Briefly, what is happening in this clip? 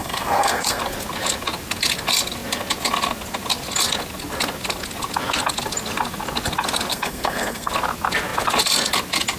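Small irregular clicks, taps and scrapes of hands taking an old three-prong outlet off its wires: metal terminal screws, mounting strap and wire ends knocking and rubbing, with a few louder ticks now and then.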